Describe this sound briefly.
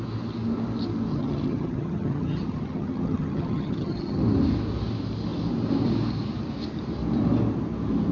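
Low, steady rumbling background noise that swells a few times, with no clear single event in it.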